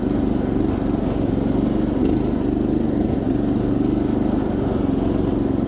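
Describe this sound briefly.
Predator 212 single-cylinder four-stroke engine on a Craftsman GT5000 garden tractor, running steadily under load as the tractor drives along.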